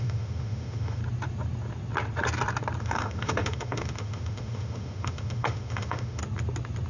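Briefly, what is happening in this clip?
Hands unboxing a vinyl Funko Pop! figure: scattered taps and clicks of the cardboard box and clear plastic blister insert, with a few louder bursts of plastic crinkling as the figure is worked free of the blister.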